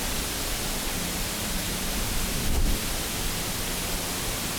Lipa, Lipa, Polska - Ruiny Zamku w Lipie - Dźwięk zastygły w czasie.
Projekt „Dźwięk zastygły w czasie” jest twórczym poszukiwaniem w muzyce narzędzi do wydobycia i zmaterializowania dźwięku zaklętego w historii, krajobrazie, architekturze piastowskich zamków Dolnego Śląska.Projekt dofinansowany ze środków Ministerstwa Kultury i Dziedzictwa Narodowego.